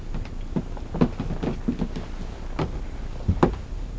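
Irregular knocks and clicks from someone moving through a small boat cabin with a handheld camera: footsteps and handling bumps, the loudest about a second in and again near the end.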